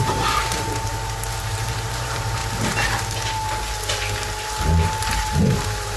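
Rice and egg frying in a hot pan: a steady sizzle, with a few short, low sounds near the end.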